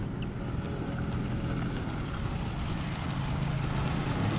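Water rushing out of the open nozzle of a newly installed fire hydrant and splashing onto the pavement, steady and growing louder near the end, as the hydrant is flushed before being put in service. A steady low hum runs underneath.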